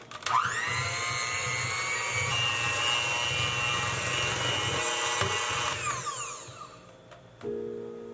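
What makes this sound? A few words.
hand mixer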